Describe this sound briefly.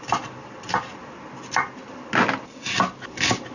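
Kitchen knife chopping vegetables, including a red bell pepper, on a wooden cutting board.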